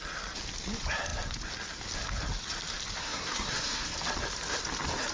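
Mountain bike riding fast over a dirt trail: a steady rumble of tyres on the ground, with the bike clattering and knocking over bumps.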